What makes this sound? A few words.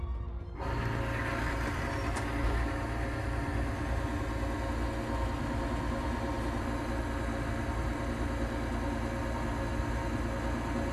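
test machine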